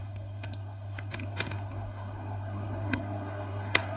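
Small plastic Shopkins figurines clicking and tapping against a plastic playset as they are picked up and set down: a few scattered light clicks, with one sharper click near the end, over a steady low hum.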